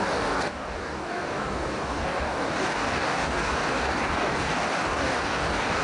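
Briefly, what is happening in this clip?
Shallow stream water running and splashing over rocks in a steady, dense rush.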